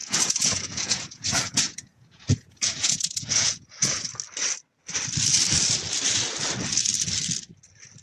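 Footsteps crunching across pebble shingle in an irregular run of bursts, with coat fabric rubbing against the microphone.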